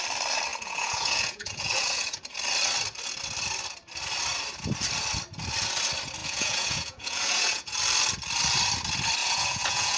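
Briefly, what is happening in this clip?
Manual chain hoist working under the load of a Toyota 1KD diesel engine: the hand chain rattles through the hoist and the pawl ratchets in a continuous run of clicking, broken by short dips between pulls.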